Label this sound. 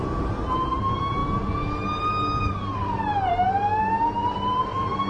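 siren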